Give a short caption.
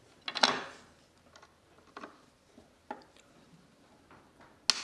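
Scattered clicks and knocks of metal on wood: a thin metal key working the adjusting screws of a wooden miter bar seated in a table saw's miter slot.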